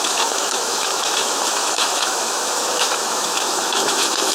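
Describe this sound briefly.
Great tit pecking and hammering at sunflower seeds on a tray feeder.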